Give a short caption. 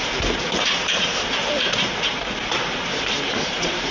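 Karate sparring.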